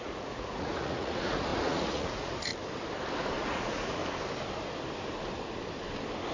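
Sea surf washing over shoreline rocks, a steady rushing, with wind buffeting the microphone. A single short sharp click about two and a half seconds in.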